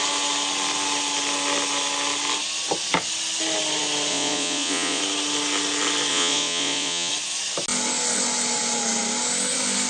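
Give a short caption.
Angle grinder with a sanding disc running and sanding a wooden board: a steady motor whine over the hiss of the disc on wood.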